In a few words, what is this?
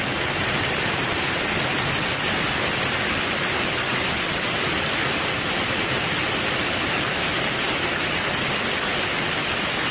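hailstorm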